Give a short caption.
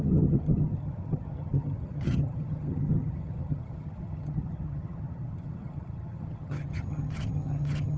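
Wind buffeting an outdoor microphone over a steady low rumble.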